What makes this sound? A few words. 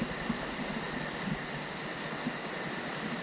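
birds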